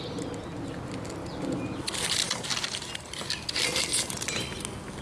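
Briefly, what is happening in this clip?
Small wood fire in a metal camp stove crackling, with scattered sharp pops and clicks.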